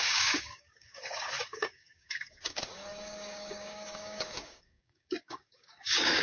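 Several short bursts of water splashing and sloshing as muddy water is scooped by hand from the bottom of a flooded grave pit. Each burst cuts off abruptly, and the loudest comes near the end.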